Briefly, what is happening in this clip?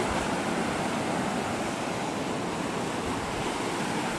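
Sea of Azov surf breaking on the shore and washing around rocks.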